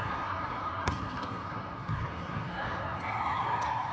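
Volleyball being struck by hands in a large gym hall: one sharp smack about a second in and a few fainter hits, with players' voices around them.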